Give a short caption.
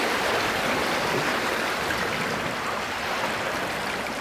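Steady sloshing and lapping of lake water.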